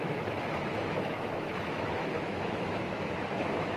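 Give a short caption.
Steady rush of flowing water.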